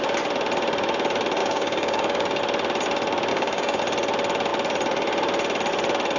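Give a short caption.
Film projector running steadily, with a constant hum.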